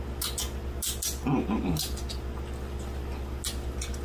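Wet mouth smacks and finger-licking clicks from someone eating with their fingers, with a short hummed 'mmm' of enjoyment about one and a half seconds in.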